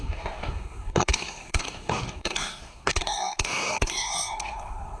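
A fast timed string of pistol shots at steel target plates, each hit answered by a metallic clang. The last plate, hit about four seconds in, rings on in a steady tone for more than a second.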